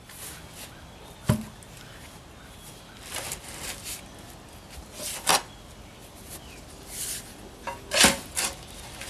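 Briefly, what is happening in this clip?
Irregular knocks, scrapes and rubbing of a large rubber tractor tire being worked off a steel rim that calcium chloride ballast has rusted through.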